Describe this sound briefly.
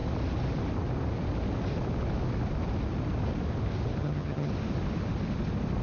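Car driving at a steady speed: an even rush of wind and tyre noise that does not let up, with wind buffeting the microphone.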